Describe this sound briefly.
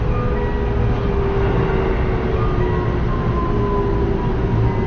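Electric commuter train running on rails, heard from the driver's cab: a steady rumble of wheels on track.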